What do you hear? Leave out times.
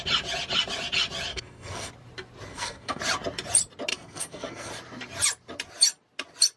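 Hand file rasping back and forth across the laminated iron core of an old chainsaw magneto held in a vise, being filed down thinner. Quick, repeated scraping strokes.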